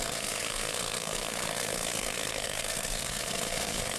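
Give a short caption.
Pneumatic rock hammer chattering steadily as it chips into asphalt pavement, a fast unbroken rattle of blows, hammering out a corner of a loop-detector saw cut.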